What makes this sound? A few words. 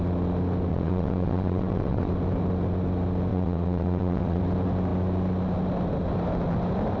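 motorcycle engine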